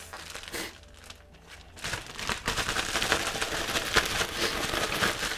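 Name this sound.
plastic bag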